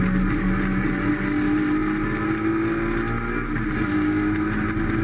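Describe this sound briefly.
Rally car's engine heard from inside the cabin on a flat-out stage run, its pitch climbing through each gear and dropping sharply on lifts and downshifts several times.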